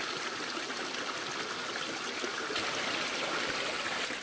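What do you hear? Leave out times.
Mountain stream water running over rocks and splashing down small cascades, a steady rushing that shifts in level a few times.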